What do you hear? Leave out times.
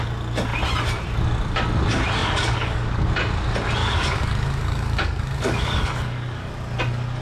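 A brand-new Ariens snowblower being pull-started over and over.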